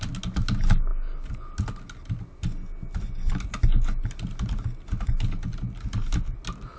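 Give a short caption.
Typing on a computer keyboard.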